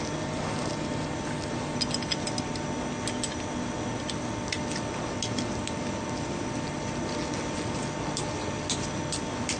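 Light, sharp clicks and ticks of small metal binocular parts knocking together as they are handled in gloved hands, coming in scattered clusters: a quick run about two seconds in, a few more through the middle, and another run near the end.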